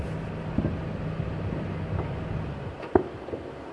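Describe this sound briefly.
Distant fireworks.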